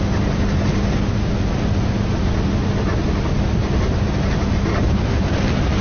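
Coloured pencil scratching faintly on drawing paper in short, repeated shading strokes.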